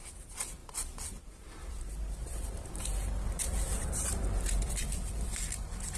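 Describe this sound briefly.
Paper pages and tucked ephemera of a handmade junk journal rustling and crinkling faintly as they are turned and handled.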